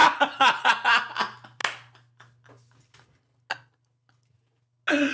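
A person's voice, broken by quick sharp sounds, for about two seconds. Then a quiet stretch over a low steady hum, with a single click about three and a half seconds in.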